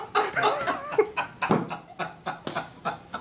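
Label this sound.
laughter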